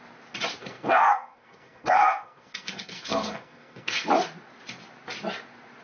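A dog barking repeatedly in short, sharp barks while leaping at a spot of reflected light on a wall. The two loudest barks come about a half and one and a half seconds in.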